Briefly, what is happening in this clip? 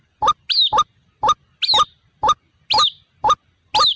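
White-breasted waterhen calls repeated over and over in an even rhythm.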